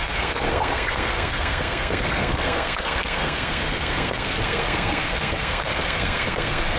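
Light rain falling on a river and on the camera: scattered, irregular drop ticks over a soft, steady hiss of water.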